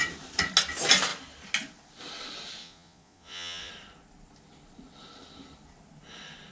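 A few sharp metal clicks and clinks of a tool working on a bicycle crank, followed by four soft, heavy breaths about a second and a half apart as the mechanic strains at it.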